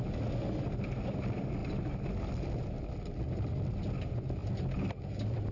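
Mitsubishi 4x4's engine running hard under load on a rough off-road track, loud from inside the cabin, with scattered knocks and rattles. The engine sound dips briefly about four and a half seconds in, then carries on.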